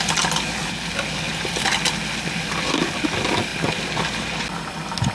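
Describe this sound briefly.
Kitchen food-prep sounds over a steady low hum. First a cardboard pasta box and its paper inner bag are opened with rustling and crinkling.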